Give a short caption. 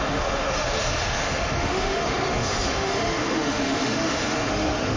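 Steady mechanical noise of small combat robots' electric drive motors as they drive and shove each other across a plywood arena.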